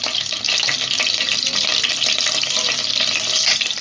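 Chopped garlic sizzling and crackling in hot oil, a dense patter of small pops with one louder pop near the end.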